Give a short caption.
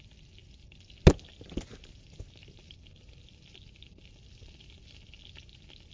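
Campfire crackling steadily.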